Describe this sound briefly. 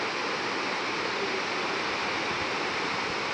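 Neelum River rapids rushing over rocks: a steady, even hiss of fast whitewater.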